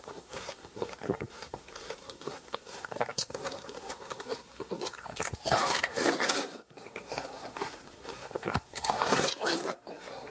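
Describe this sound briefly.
Watermelon being bitten into and chewed: crunching and wet chewing sounds, close-miked.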